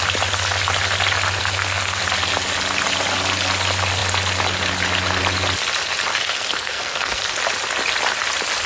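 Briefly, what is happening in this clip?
Whole quails deep-frying in a wok of hot oil, par-fried before the air fryer: dense, steady sizzling and crackling.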